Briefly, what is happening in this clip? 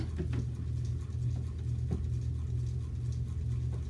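Steady low hum of room noise, with a few soft knocks and taps as someone moves about the room.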